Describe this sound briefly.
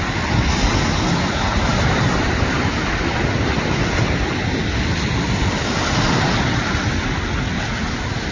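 Small surf breaking and washing through the shallows in a steady rush, with wind rumbling on the microphone.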